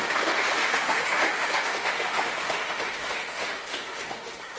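Audience applauding, a dense round of many hands clapping that fades out near the end.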